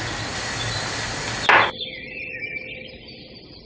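A single sharp knock about two seconds in, the hand mixer's metal beaters striking the glass mixing bowl, over a low steady hiss; after the knock the sound drops to very faint.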